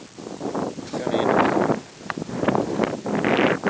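Wind buffeting the microphone in gusts, a loud uneven rushing that rises and falls.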